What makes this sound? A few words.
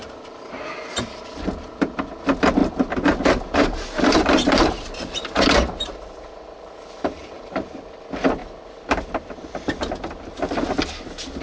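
hand tools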